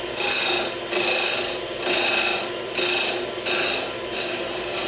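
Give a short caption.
Wood lathe running while a hand-held turning tool scrapes a belt groove into the rim of a spinning plywood disc to make a pulley.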